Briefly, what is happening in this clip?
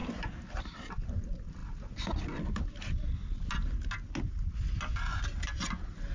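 Metal spoons clicking and scraping against a metal frying pan of curd, a handful of sharp clinks spread through, over a steady low rumble.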